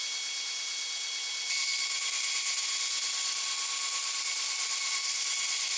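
Belt grinder running with a steady whine as a steel knife blade is ground against its abrasive belt. About one and a half seconds in, the grinding hiss grows louder and brighter and then holds steady.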